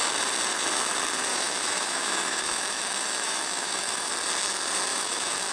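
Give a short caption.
MIG welding arc crackling steadily as a Gullco MOGGY carriage drives the torch along a horizontal fillet weld on a steel beam.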